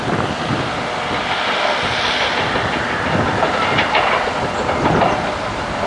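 2TE116 twin-section diesel locomotive approaching slowly: a steady engine rumble, with a few sharp wheel clicks over the rail joints and points.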